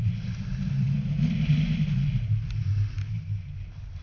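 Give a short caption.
Snowboard sliding and carving on packed snow: a scraping hiss from the edges that swells and fades with each turn, over a heavy low rumble of wind on the camera's microphone.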